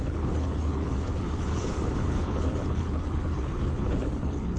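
Toyota MR2's turbocharged 3S-GTE four-cylinder engine running steadily while driving, heard from inside the cabin together with road and tyre noise.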